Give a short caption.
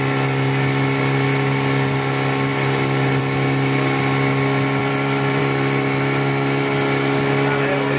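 A small river boat's motor running steadily under way.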